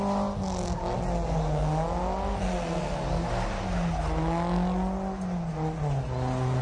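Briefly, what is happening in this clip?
An old sedan's engine revving hard and steadily, its pitch swinging up and down as the car spins donuts, with its tyres spinning and sliding on dusty pavement.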